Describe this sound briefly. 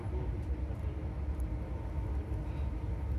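Steady low rumble of a High Speed Train (InterCity 125) passenger coach running at speed, heard from inside. Wheels run on the rails throughout, with a few brief clicks.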